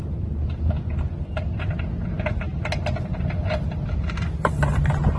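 Engine oil dripping from the open drain hole into a drain pan: a faint, irregular patter of drips over a low rumble.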